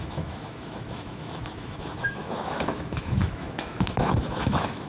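Dry-erase marker writing on a whiteboard: faint, irregular scratching strokes, with a few sharper, louder squeaks and taps about four seconds in.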